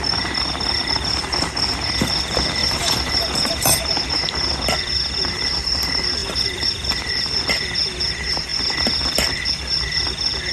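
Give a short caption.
Crickets chirping in a steady pulsing rhythm.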